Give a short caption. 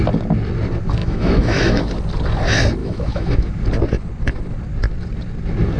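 Small fishing boat's engine running steadily.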